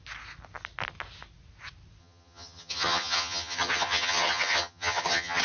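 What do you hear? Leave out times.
Coffee-dyed, oven-dried paper envelopes handled and rubbed by hand, crinkling and crackling in repeated bursts.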